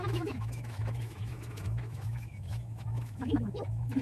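Bird calls: short, low-pitched calls about a quarter-second in and again near the end, over a steady low hum.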